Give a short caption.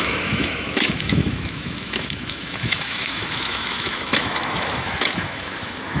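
Handling noise from a phone camera being carried outdoors: irregular clicks and knocks throughout.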